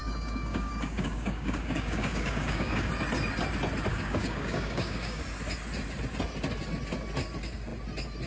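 C12 66 steam tank locomotive and its passenger coaches rolling past close by, with wheels clattering over the rails in a dense, uneven run of knocks. A short, louder noise comes near the end.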